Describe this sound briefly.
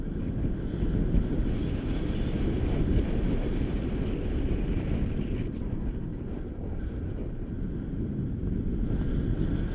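Wind rushing over an action camera's microphone in paraglider flight: a steady low rumble that swells and eases a little.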